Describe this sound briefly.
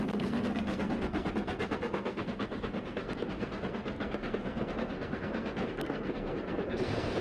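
OO-gauge model trains running on layout track, wheels clicking over the rail joints.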